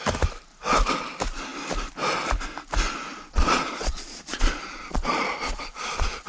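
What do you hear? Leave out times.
A runner breathing hard, panting in steady rhythm.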